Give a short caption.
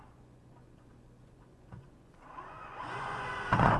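Cordless drill driving a screw through the light fixture's mounting backing into the underside of a wooden cabinet.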